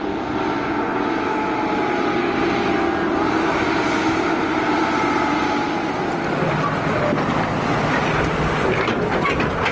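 New Holland tractor's diesel engine running steadily as it approaches and passes close by towing a grain trailer. Rattling and knocks from the trailer and running gear come as it goes past, about nine seconds in, and the engine sound drops away soon after.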